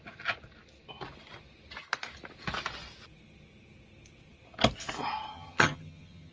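A leather knife scraping and cutting along a worn leather bag handle on a wooden workbench. It is broken by several knocks, the two sharpest about four and a half and five and a half seconds in, with a scrape between them.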